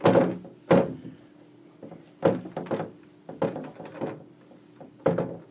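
Handheld whiteboard eraser wiped across a whiteboard in about seven short, quick strokes, each a brief knock-and-rub against the board.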